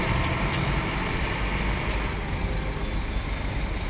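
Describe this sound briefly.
City buses' diesel engines running.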